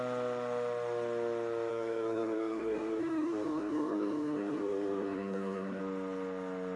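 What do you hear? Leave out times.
Sentry 10V electromechanical outdoor warning siren giving a short blast.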